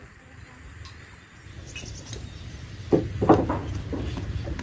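Metal tongs knocking and clattering a few times against the pot and plate, about three seconds in, as fried walnut pastries are lifted out of the oil. A short high bird trill sounds once about two seconds in.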